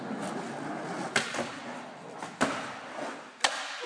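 Skateboard rolling, with three sharp clacks of the board against the surface, spaced about a second apart.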